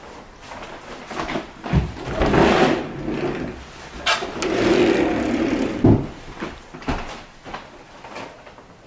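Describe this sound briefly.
Wooden built-in closet doors being handled.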